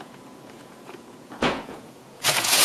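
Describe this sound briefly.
Close kitchen handling noises while Toaster Strudel is prepared: a cardboard box and plastic packaging being handled, with short knocks and clatters of a plate on the counter.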